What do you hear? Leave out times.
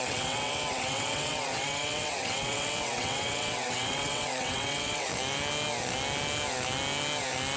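Two long-bar chainsaws running at full throttle, ripping a log lengthwise into planks; the engine pitch wavers up and down in a quick repeating rhythm as the saws work through the cut.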